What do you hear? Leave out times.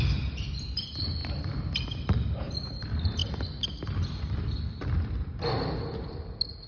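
A basketball being dribbled on a hardwood gym floor: a run of quick bounces ringing in a large gym.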